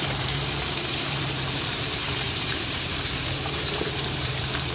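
Small water pump running with a steady low hum, water gushing.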